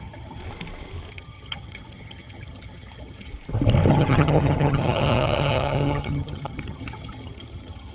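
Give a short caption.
Scuba diver breathing underwater through a regulator.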